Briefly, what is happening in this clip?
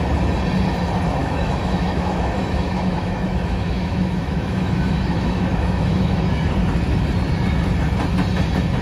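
Freight train of covered hopper cars rolling past.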